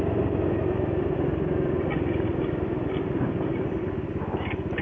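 Motorcycle engine running steadily while being ridden, with road and wind noise.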